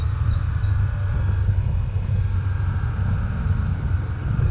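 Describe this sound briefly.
Motorcycle engine running steadily under a low rumble of wind on the camera's microphone while riding.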